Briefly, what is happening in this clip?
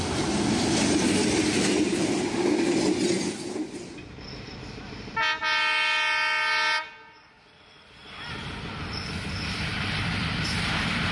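Bangladesh Railway WDM-3A diesel-electric locomotives sounding their horns in three blasts from separate trains.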